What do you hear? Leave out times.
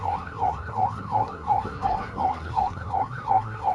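Ambulance siren wailing in a fast yelp.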